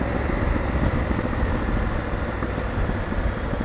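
Motorcycle engine running at low speed, with a steady low rumble of wind and road noise on the bike-mounted camera's microphone.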